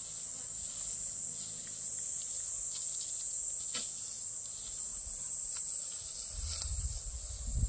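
Steady high-pitched insect chirring over a quiet rural field, with a few faint light scrapes. About six seconds in, an irregular low rumble of wind buffeting the microphone starts and becomes the loudest sound.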